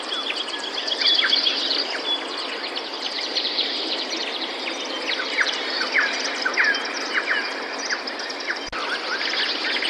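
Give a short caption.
Bushveld ambience: many wild birds chirping and trilling over a steady background hiss.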